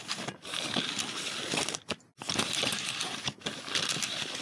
Sound effects > Objects / House appliances
Pulling and retracting an old tape measure.